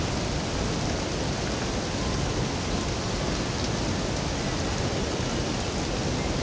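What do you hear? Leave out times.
Steady rush of a large waterfall and the river below it: an even, unbroken noise.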